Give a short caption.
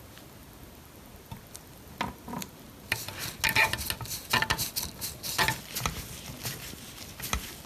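Light metallic clicks and taps of small screws and painted sheet-metal parts being handled and fitted together on a tin toy truck.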